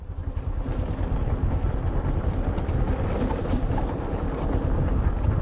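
Loud wind buffeting the microphone: a rough, uneven rumble that starts abruptly and holds steady.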